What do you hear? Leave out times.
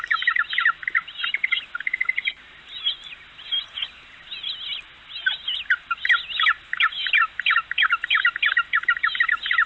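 Many birds chirping rapidly and without pause in high-pitched notes, with two abrupt cuts where the track breaks off and starts again.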